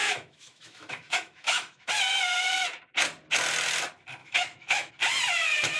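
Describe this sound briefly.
Cordless driver driving screws through wooden blocking into the wall studs. It starts as a string of short trigger bursts, the motor speeding up and slowing.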